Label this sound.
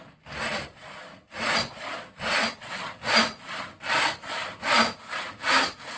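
hand saw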